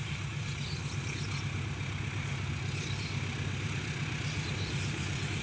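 Diesel locomotive engine running under throttle as the train approaches, a steady low drone: it is pulling on a slight upgrade.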